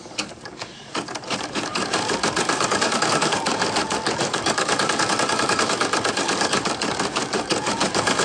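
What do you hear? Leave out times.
Brother PE-770 embroidery machine stitching through felt and stabilizer, a rapid even needle rattle.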